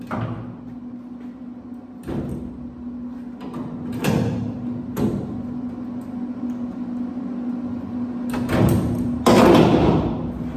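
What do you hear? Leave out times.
Wire-feed (MIG) welder laying spaced spot welds on truck-bed sheet steel.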